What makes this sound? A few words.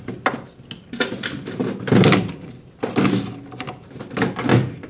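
drain trap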